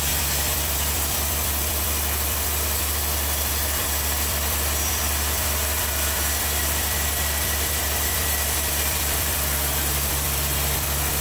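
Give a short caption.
Large band sawmill running, a steady deep machine hum from its motor and blade that holds level throughout.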